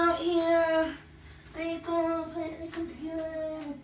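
A young person singing a cappella, holding long notes in two phrases with a short pause between them.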